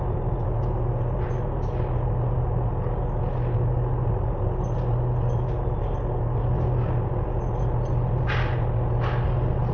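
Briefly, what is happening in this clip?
Steady low mechanical hum of workshop machinery.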